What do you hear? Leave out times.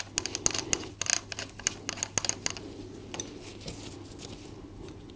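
Spanner working the small bolt that holds the fuel injector to a motorcycle cylinder head: scattered sharp metal clicks and taps.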